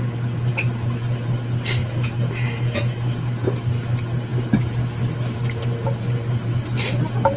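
Steady low electrical hum with scattered light clicks and taps as hands handle small objects.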